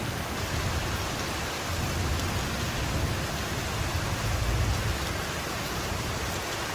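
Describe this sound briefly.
Heavy rain falling steadily in a dense, even hiss.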